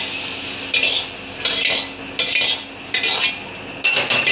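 Metal ladle scraping and clanking against a wok in about five short strokes, scooping the fried onion and tomato out into a bowl.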